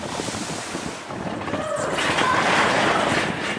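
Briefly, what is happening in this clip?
Matterhorn Bobsleds roller-coaster car running along its steel track, heard from on board.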